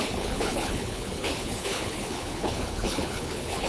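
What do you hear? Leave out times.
A Yangon Circular Railway passenger carriage running along the track, heard from inside: a steady rumble and rattle with irregular knocks from the wheels and body.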